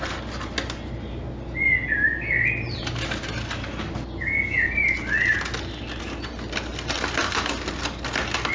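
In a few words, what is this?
aluminium foil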